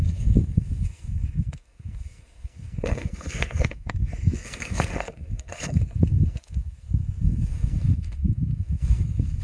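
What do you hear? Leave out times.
Plastic scoop digging into partly frozen compost and lumps of it dropping onto loose soil.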